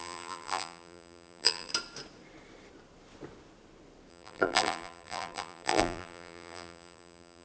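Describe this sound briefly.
Metal parts handled on a machine table: a large roller bearing in a heavy steel plate and an aluminium sheet being set down and shifted.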